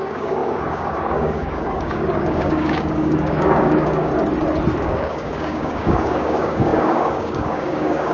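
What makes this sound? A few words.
vehicle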